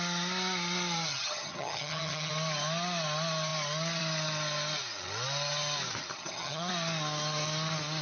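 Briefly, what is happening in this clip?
Two-stroke chainsaw cutting anjili wood.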